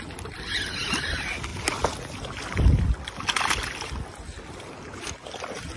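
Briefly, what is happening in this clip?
Spinning reel being cranked as a soft-plastic lure is retrieved, with a mechanical whirring and clicking.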